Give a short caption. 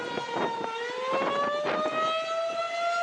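Federal Signal 2001-SRNB rotating electromechanical siren sounding the attack signal. It is a wail that climbs quickly, holds.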